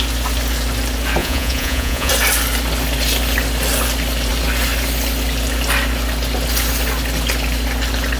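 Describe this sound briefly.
Green chili garlic oil sizzling and bubbling in a frying pan just taken off the heat, stirred with a spatula, over a steady low hum.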